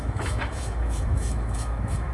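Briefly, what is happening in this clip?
Steady low rumble of outdoor background noise.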